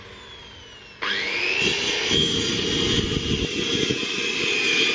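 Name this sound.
circular saw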